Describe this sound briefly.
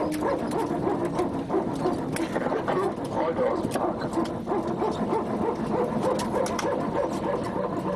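Airliner cabin at the gate: many passengers' voices in a busy murmur, with frequent sharp clicks, over the aircraft's steady low hum.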